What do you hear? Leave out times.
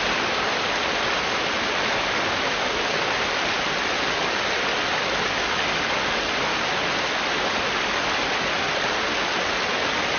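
Small cascade of water spilling down a sloped concrete weir into a stream: a steady, even rush of falling water with no change in level.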